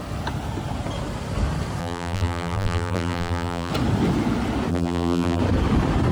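Wind rumbling on the microphone with street traffic noise while riding a shared electric bike, growing louder as the bike gathers speed. A few sharp clicks sound in the first half.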